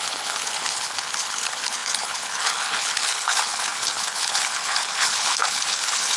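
Hot pot broth in a metal pot simmering over a charcoal fire: a steady sizzle with scattered small pops and crackles.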